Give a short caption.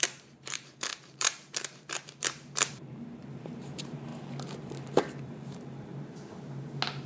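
Plastic salt container being handled and its clear press-on lid taken off.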